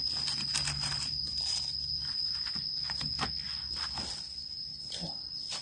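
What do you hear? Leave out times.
Dry leaf litter rustling and crackling under gloved hands as wild bolete mushrooms are picked from the forest floor, in irregular clicks and snaps. A steady high-pitched whine sounds underneath.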